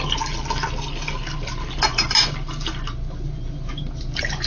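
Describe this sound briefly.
Someone eating dried fish and rice by hand from a plate: scattered light clinks and taps of dishes and cutlery, with soft eating noises in between.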